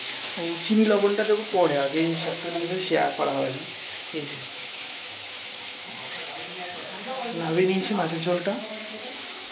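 Onion, garlic and green chillies sizzling steadily as they fry in oil in a wok.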